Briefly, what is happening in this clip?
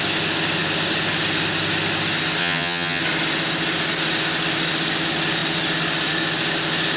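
Welding equipment running with a steady hum and hiss that holds level throughout, a few faint ticks on top.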